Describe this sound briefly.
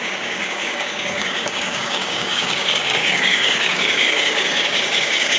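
Model trains running on a miniature railway layout.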